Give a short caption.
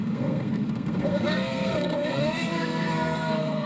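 Kawasaki stand-up jet ski's two-stroke engine idling with a low steady hum.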